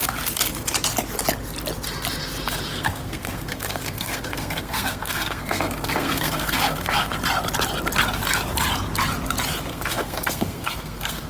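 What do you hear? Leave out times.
Golden retriever puppy licking dog ice cream from a small paper cup: a faint, quick run of small licking and mouth clicks.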